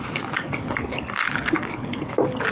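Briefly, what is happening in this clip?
Pani puri being eaten: crisp hollow puri shells crunching as they are bitten, with wet slurping of the spiced pani water and chewing, in irregular bursts.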